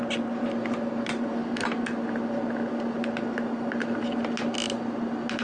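Handling noise from a camera being moved and set up: scattered light clicks and knocks, a few of them sharper, over a steady low hum.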